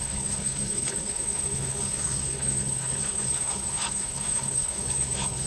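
A steady low mechanical hum with a constant thin high-pitched whine above it, and a few faint clicks and rubs.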